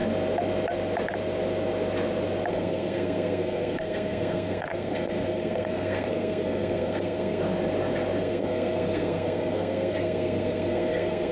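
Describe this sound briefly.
A cat chattering at a fly: short, sharp clicking chirps, some single and some in quick clusters.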